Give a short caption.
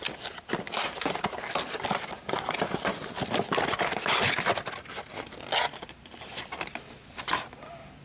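Paperboard product box being opened by hand: flaps pried loose and pulled, with cardboard and packaging rustling and crinkling. There are many sharp clicks and scrapes, with longer bouts of rustling.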